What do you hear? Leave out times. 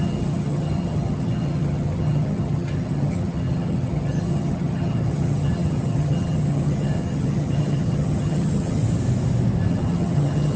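NJ Transit Bombardier MultiLevel commuter coaches rolling slowly past with a steady low hum and rumble.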